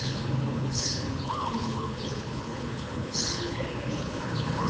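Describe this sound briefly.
Birds chirping.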